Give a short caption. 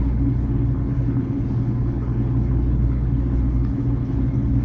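A steady low rumble and hum of machinery.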